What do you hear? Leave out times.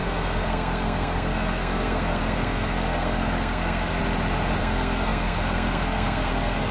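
360-horsepower diesel engine of a MAN truck carrying a Schwing Stetter S36X concrete pump, running steadily.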